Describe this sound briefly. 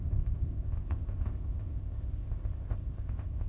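Steady low rumble of a vehicle driving slowly, heard from inside the cabin, with a few light knocks now and then.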